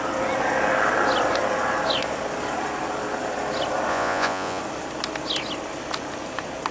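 Gyroplane's engine and pusher propeller droning overhead, fading as it flies away. Short falling bird chirps repeat over it, and a few sharp clicks come in the second half.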